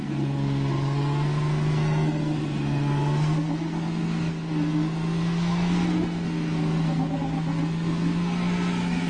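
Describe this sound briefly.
Rock crawler's engine pulling under load up a steep rock ledge.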